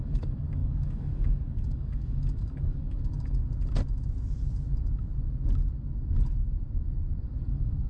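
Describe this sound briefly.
Low, steady rumble of a car's engine and tyres heard from inside the cabin with the windows up, with a few light clicks.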